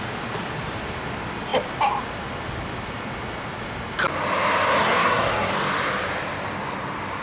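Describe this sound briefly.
Outdoor street traffic noise.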